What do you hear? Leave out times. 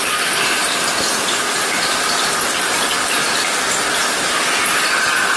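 Aquarium water trickling and bubbling steadily, with many fine crackles.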